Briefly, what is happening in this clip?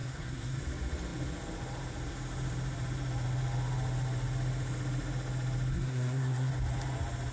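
Sharp snaps as a hybrid crocodile bites at its food in a plastic bin.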